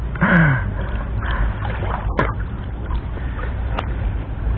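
Water sloshing around a person wading waist-deep in a pond, over a steady low rumble, with two sharp clicks, the first about halfway through and the second near the end.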